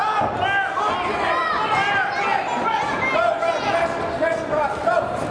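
Spectators and cornermen shouting and calling out over one another at a live fight, several voices at once, with an occasional thud of a strike.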